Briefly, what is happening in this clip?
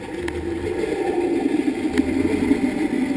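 Muffled underwater hum of a fishing boat's engine heard through a camera housing while a lampara net is being fished.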